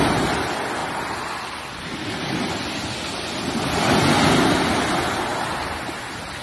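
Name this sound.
ocean waves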